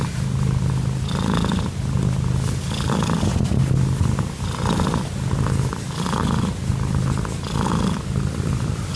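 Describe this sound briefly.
Domestic cat purring faintly and steadily while being stroked.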